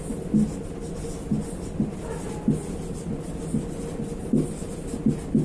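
Marker pen writing on a whiteboard: irregular short strokes and taps, with pauses between words, over a faint steady hum.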